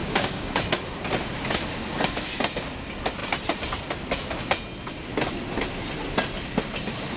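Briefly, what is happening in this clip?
Slow freight train of covered hopper cars rolling past, steel wheels clicking and knocking over the rail joints with a steady rumble underneath.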